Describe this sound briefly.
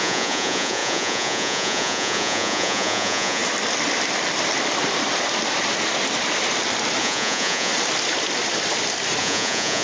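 Muddy floodwater rushing in a torrent through a street: a steady, unbroken rush of water.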